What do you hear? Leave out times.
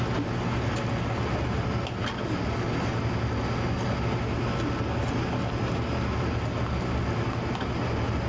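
Steady, loud kitchen rumble and hiss with a low hum, under a wooden spoon stirring a ground beef, orzo and tomato sauce mixture in an aluminium pot on a gas burner. A few light scrapes or clicks stand out.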